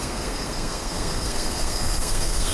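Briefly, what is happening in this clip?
Outdoor ambience of a coconut grove.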